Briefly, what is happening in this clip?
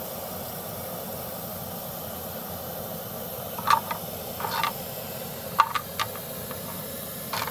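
Light plastic clicks and knocks as toy cookware is handled.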